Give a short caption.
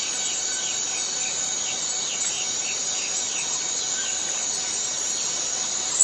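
Rainforest cicadas droning in a steady, high-pitched chorus, with patches of faster pulsing calls mixed in and a couple of brief clicks.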